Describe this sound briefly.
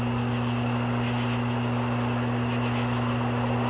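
Crickets chirping steadily over a constant low hum.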